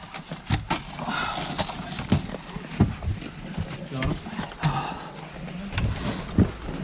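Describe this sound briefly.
Airsoft player's movement noise with faint muffled voices.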